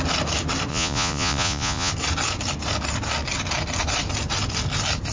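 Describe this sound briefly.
Steel knife blade stroked back and forth against a handheld abrasive-sheet sharpener (coarse 120- and 180-grit sheets on a wooden strip), giving a rasping scrape.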